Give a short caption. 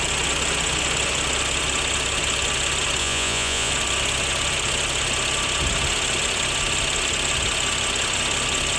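2014 BMW X5's engine idling steadily under the open hood.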